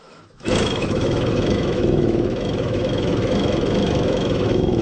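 A 50cc Minarelli two-stroke moped engine catches about a second in and runs loudly and unevenly after a series of failed starting attempts.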